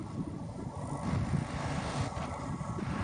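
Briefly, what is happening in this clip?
Wind buffeting the microphone in a constant low rumble, over a steady mechanical drone with faint held tones.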